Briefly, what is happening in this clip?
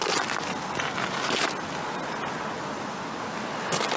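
Irregular scuffs, crunches and clicks of boots moving on gravelly ground and of the magnet-fishing rope being handled.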